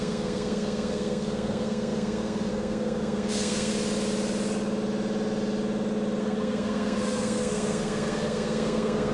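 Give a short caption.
Keihan electric train's on-board equipment humming steadily in several tones, echoing in the underground station.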